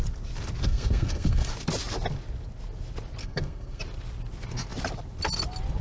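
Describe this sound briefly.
A man moving about inside a truck cab: scattered clicks, knocks and rustling as he pulls on a hoodie and handles a backpack.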